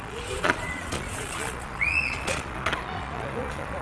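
BMX bike rolling on a concrete skatepark surface: a steady rumble from the tyres, with a few sharp clicks and knocks and a short squeak about two seconds in.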